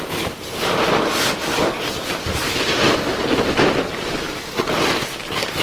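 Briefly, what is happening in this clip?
Gear being handled and packed: irregular rustling and crinkling of bags and fabric.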